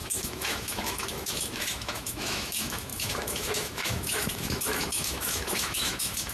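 A dog moving about on a gritty basement floor, with quiet, irregular clicks and scuffs several times a second.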